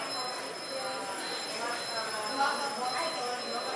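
Café room sound: indistinct chatter of other customers, with a faint high-pitched tone pulsing on and off.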